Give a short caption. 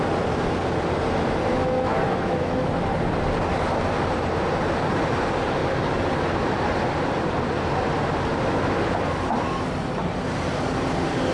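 Hydraulic excavators working: a steady diesel engine rumble with a hydraulic whine that comes and goes, and a few sharp knocks.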